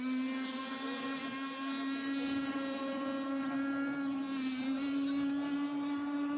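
OS Max 50SX Hyper Ring two-stroke glow engine of a radio-controlled mono-hull boat running flat out across the water, a steady whine. The pitch climbs back up just after the start and sags slightly about four seconds in.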